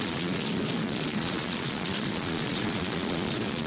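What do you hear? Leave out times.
Heavy downpour: rain pouring steadily as a dense, even hiss, with many sharp ticks of drops striking close by.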